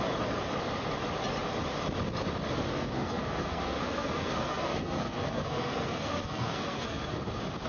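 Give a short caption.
City street traffic: motor vehicles running and passing.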